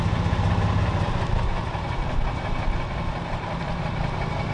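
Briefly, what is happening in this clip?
Lowered Chevrolet Silverado pickup's engine idling steadily, with the clattery, diesel-like sound the owner noticed but could not explain.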